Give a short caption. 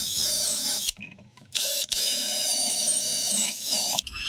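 Cordless drill boring holes through laminated chipboard.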